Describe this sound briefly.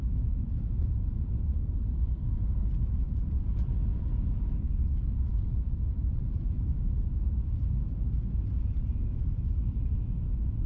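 Steady low rumble of a Shinkansen bullet train running at speed, heard from inside the passenger cabin.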